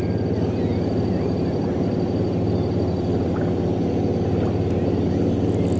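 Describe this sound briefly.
Steady low drone of a distant motorboat engine, slowly growing louder.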